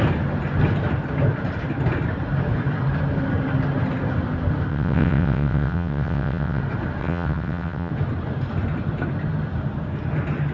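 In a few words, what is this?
bus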